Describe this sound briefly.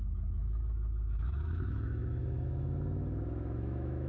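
The 1986 Chevrolet Camaro IROC-Z's 305 cubic-inch tuned-port-injected V8 pulling away.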